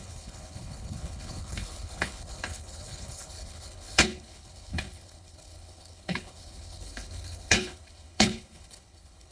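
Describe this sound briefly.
Steel tire irons clanking against a 19.5-inch steel truck wheel as a tire bead is pried over the rim by hand.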